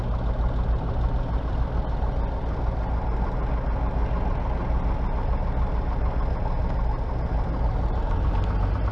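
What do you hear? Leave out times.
Van's RV-10 light aircraft's piston engine and propeller running steadily, heard from inside the cabin.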